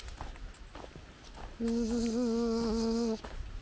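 A person hums one steady, held note for about a second and a half, starting about halfway through.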